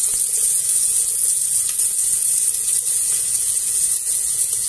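Chopped onion and garlic sizzling steadily in hot olive oil in a pressure cooker, frying to brown.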